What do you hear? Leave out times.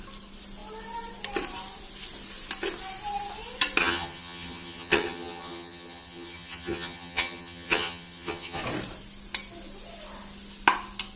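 Onion, tomato and spice masala frying and sizzling in oil in a pressure cooker pot as it is stirred.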